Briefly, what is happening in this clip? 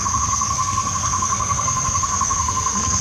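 Insects calling.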